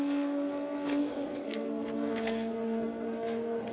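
A car engine idling, a steady hum that steps down slightly in pitch a little under halfway through, with a few faint clicks.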